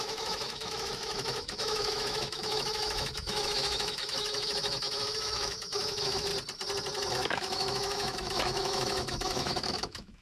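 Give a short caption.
A small electric motor runs with a steady whine, raising the pop-up roof of a Palomino Bronco 1251 truck camper.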